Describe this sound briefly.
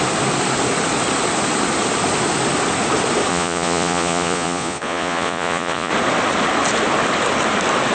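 Steady rush of flowing water.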